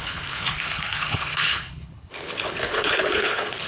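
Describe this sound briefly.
Pull-back friction motors of toy fire trucks clicking rapidly as the trucks are pulled back and released to roll across a tiled floor, in several short runs with breaks between them.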